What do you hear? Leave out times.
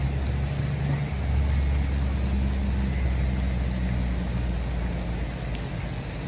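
A low, steady engine hum that shifts pitch a few times, with faint short chirps over it.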